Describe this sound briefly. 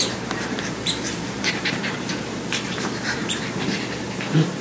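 Pomeranian puppy chewing and mouthing a plush toy football: a scatter of small clicks and rustles.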